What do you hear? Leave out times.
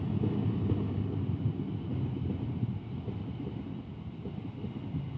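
Passenger train passing: a low rumble from the diesel locomotive and the wheels on the rails.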